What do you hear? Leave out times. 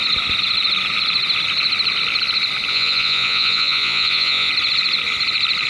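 A steady chorus of fast, high-pitched pulsing trills.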